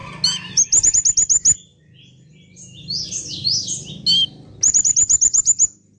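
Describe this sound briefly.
Kolibri ninja sunbird singing in a fast, unbroken run of high chirps, twitters and trills.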